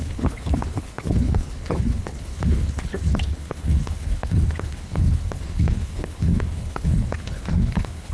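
Minke whale thump train recorded underwater: a long, regular series of low thumps, about three a second, with sharp clicks scattered through it.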